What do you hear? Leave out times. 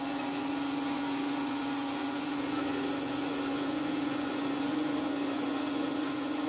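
Thomas Super Trad 350 DG semi-automatic metal-cutting band saw running, with a steady hum over a rushing machine noise.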